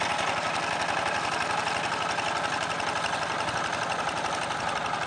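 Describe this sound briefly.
Old Kubota walk-behind hand tractor's single-cylinder diesel engine running steadily under load as it pulls cage wheels through flooded paddy mud.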